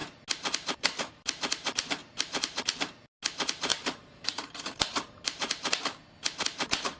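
Manual typewriter typing: typebars striking the paper in quick, irregular runs of sharp clicks, with a brief break about three seconds in.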